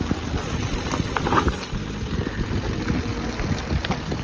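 Mountain bike rolling fast down a rough dirt trail: a steady low rumble of tyres on dirt and roots with a continuous rattle of small knocks from the bike.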